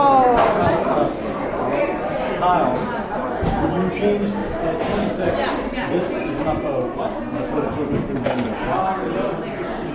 Appleton, WI, USA - After Orchestra
The sounds of the Conservatory basement after Orchestra rehearsal. Listen for the sounds of cases shutting (especially near the recorder), and notice how it gradually gets louder over time as more people descend from the Chapel to the basement.
12 November 2015